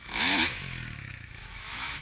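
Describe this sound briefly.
Dirt bike engines revving up and dropping off in repeated swells as the bikes fly over jumps and past the camera, with rushing wind noise on the microphone.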